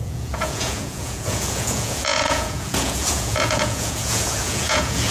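Clothing and bag handling: a few short rustles and scrapes as a nylon jacket is pulled on and a sports bag is rummaged. The loudest comes about two seconds in.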